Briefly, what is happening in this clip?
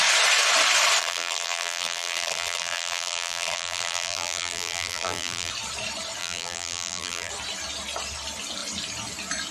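Sliced onions sizzling in hot oil with cumin seeds in an aluminium kadhai.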